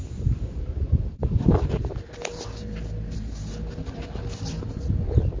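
Outdoor ambience: an uneven low rumble, as of wind on the microphone, with a few faint clicks and scuffs around the second second.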